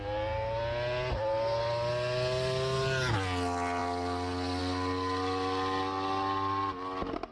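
A vehicle engine running under load: its pitch rises slowly, drops sharply about three seconds in like a gear change, then holds steady and cuts off suddenly near the end.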